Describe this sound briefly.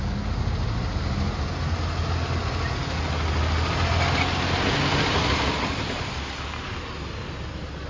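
Heavy trucks' diesel engines labouring on a steep climb, with a steady deep rumble.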